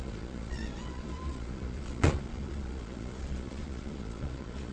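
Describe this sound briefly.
Pesa EN97 electric multiple unit running along the track, heard from inside the car as a steady low rumble.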